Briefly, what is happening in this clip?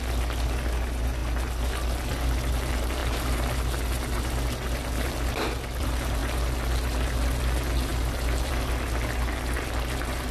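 Cream sauce simmering in a pan: a steady bubbling hiss.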